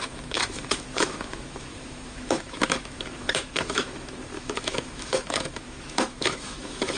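Stiff cardboard of a booster box's display lid being bent and pushed into shape by hand: irregular sharp clicks and taps, with a few louder snaps spread through. The flap resists locking into place.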